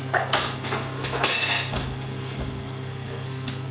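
Sharp clicks and knocks, with a short rattle about one and a half seconds in, as money is fed into the acceptor of a homebuilt Bitcoin ATM. A steady low electrical hum runs underneath.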